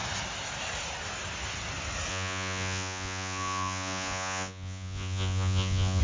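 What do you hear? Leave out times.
Steam locomotive hauling a train at speed, with a loud, steady hiss of steam.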